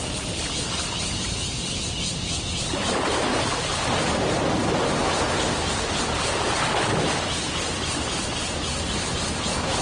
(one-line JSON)
{"title": "淡水榕堤, Tamsui District, New Taipei City - On the river bank", "date": "2015-08-07 18:16:00", "description": "Before typhoon, Sound tide, Cicadas cry\nZoom H2n MS+XY", "latitude": "25.17", "longitude": "121.44", "altitude": "7", "timezone": "Asia/Taipei"}